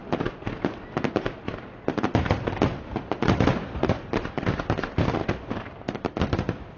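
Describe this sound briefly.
Grand-finale fireworks barrage.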